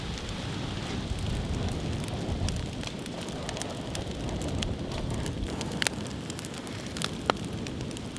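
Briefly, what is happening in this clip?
Open log fire burning, with frequent sharp crackles and pops over a steady low rush of flames.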